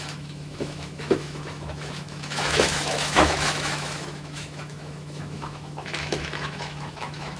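Weimaraner puppy eating kibble from a hand and off a floor mat: scattered small crunches and licks, with a rustle of the plastic food bag about two and a half seconds in. A steady low hum runs underneath.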